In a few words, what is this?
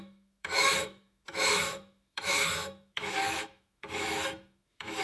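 hand file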